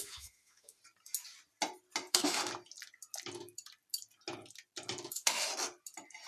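A spoon stirring a thick yogurt-and-gram-flour curry in a metal kadhai: irregular wet scrapes and clinks of the spoon against the pan, about one or two strokes a second.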